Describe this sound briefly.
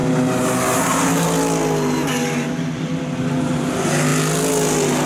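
GT and touring race cars driving past in groups, engine notes overlapping, their pitch rising and falling and stepping with gear changes as one pass follows another.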